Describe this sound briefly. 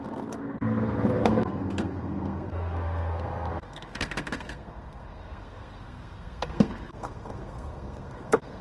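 Refuelling a car at a gas pump.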